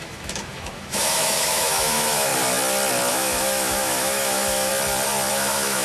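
Cordless electric ratchet starting about half a second in and running for about five seconds as it drives a bumper mounting bolt, its whine wavering and dipping briefly in pitch.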